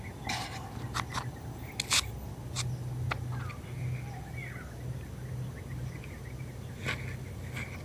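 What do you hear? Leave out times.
Hands working in undergrowth to set a bird snare.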